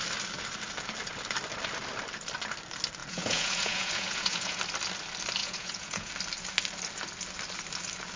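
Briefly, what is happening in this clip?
Homemade fish cakes frying in a small lightweight frying pan: a steady sizzle full of fine crackling spatters.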